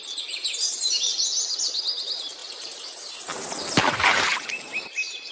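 Background birdsong: many small birds chirping and trilling in quick high notes. A short rushing noise comes at the start and another just before four seconds in.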